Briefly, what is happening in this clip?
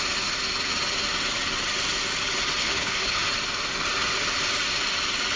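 Twin turboprop engines of a Canadair CL-415 water bomber idling on the ground, a steady turbine whine with high tones over a constant rush of propeller noise.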